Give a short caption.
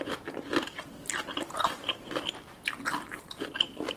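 Close-miked chewing and crunching of spicy papaya salad with crispy chili chips and chicken skin: a steady run of small crisp crunches.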